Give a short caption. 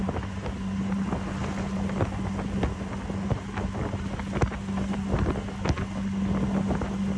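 Riding in a moving motor vehicle: a steady low engine drone with frequent rattles and knocks, and wind buffeting the microphone.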